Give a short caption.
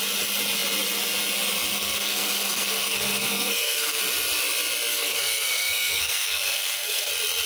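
IFB front-load washing machine's drum motor running and sparking.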